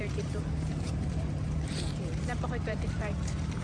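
An engine running steadily nearby, a low continuous hum, with voices talking in the background.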